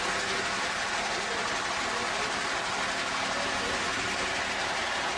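Loud, steady rushing noise with no distinct events.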